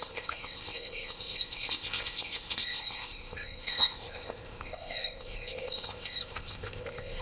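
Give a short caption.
A chorus of birds calling and singing: many short high chirps and trills.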